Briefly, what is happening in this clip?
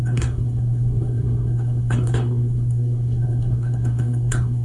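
A few light clicks and rattles from a wire cage gate as a guinea pig paws and climbs at it, over a steady low hum.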